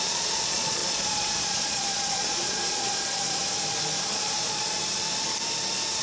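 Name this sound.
machine drone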